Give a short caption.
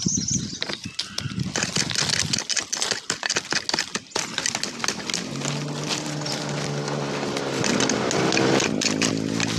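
A metal blade chopping and scraping into dry, stony soil around a shrub's roots, making many sharp, irregular knocks and clicks.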